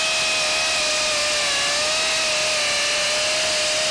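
DeWalt DCD999B 20V brushless cordless hammer drill in hammer mode at its high speed setting, drilling a masonry bit into a concrete slab. A steady whine over a harsh rattling noise, the pitch sagging slightly under load about two seconds in.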